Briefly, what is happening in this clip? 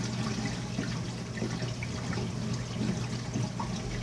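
Reef aquarium water circulating: a steady trickle and splash of flowing water with small scattered drips, over a steady low hum.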